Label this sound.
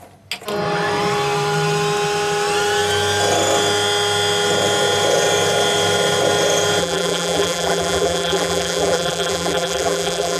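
metal lathe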